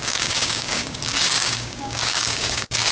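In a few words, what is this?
footsteps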